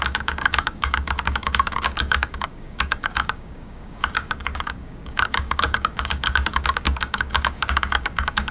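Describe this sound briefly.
Steady typing on an Akko 3061 Neon mechanical keyboard fitted with Gateron Pink linear switches (45 gf), a dense run of keystroke clacks broken by a few short pauses.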